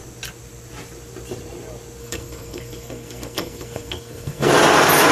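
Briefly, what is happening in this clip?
Handling noise as a rubber GT2 timing belt is fed around a pulley on a 3D printer frame: soft rubbing and scattered light ticks.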